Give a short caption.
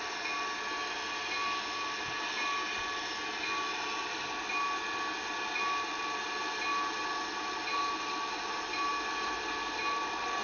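Small electric motor running steadily with a constant high whine.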